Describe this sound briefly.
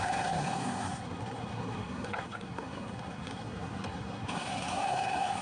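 Wood lathe running with a chisel cutting into a spinning spindle of pale wood: a steady machine hum under the hiss of the cut.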